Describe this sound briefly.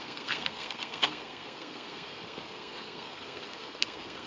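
Fatwood shavings burning fast in a stainless-steel IKEA hobo stove: a steady hissing rush with scattered crackles and pops.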